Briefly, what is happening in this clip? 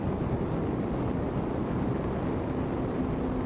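HobbyZone Super Cub RC airplane's electric motor and propeller running steadily in flight, heard from a camera mounted on the plane over a loud, steady rush of noise.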